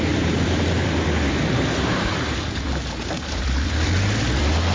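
Ford F-150 pickup's engine revving hard as it drives through mud, tyres churning and flinging mud and debris with a dense spattering hiss. The revs dip about three seconds in, then climb again as the truck passes close by.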